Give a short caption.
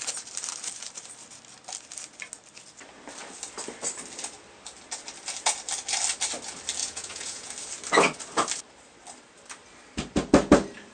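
Small sweetener packets being torn open and crinkled by hand as their contents are shaken into a mug.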